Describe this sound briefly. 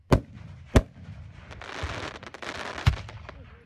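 Aerial firework shells bursting.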